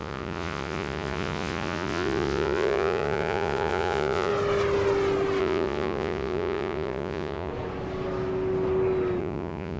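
Electric-powered RC warbird (86-inch Legend Hobby A-1 Skyraider) flying past overhead: a steady motor-and-propeller whine that rises in pitch about one and a half seconds in, holds, and drops off just before the end. The sound swells as the plane passes.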